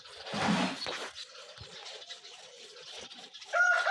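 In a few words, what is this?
rooster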